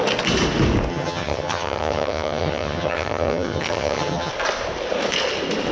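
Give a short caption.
Inline skate wheels rolling steadily over a plastic sport-tile rink floor, with sharp clacks of hockey sticks and puck scattered through it.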